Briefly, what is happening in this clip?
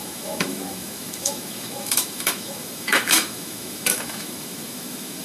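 Scattered light clicks and taps as a cracked plastic motorcycle fender and the hot soldering tool used to weld it are handled and turned, about six in all.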